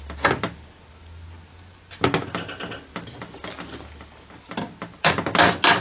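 A few sharp knocks of a hammer tapping a part onto an aluminium knucklehead engine case: one, then a short cluster, then three quick taps near the end.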